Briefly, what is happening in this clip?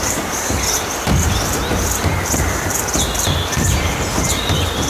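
Insects chirping steadily in a fast, high, pulsing chorus, with a few low thumps over a faint low rumble.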